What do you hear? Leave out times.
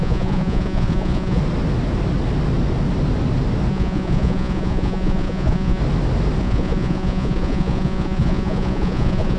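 Steady rush of wind over an outside-mounted camera's microphone as a glider flies, a low, even roar with no engine tone and no change throughout.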